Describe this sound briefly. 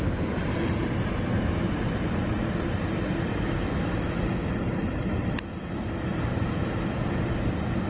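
Steady running rumble of an MBTA trackless trolley, an electric trolleybus, pulling away and turning, mixed with street noise and a faint steady hum.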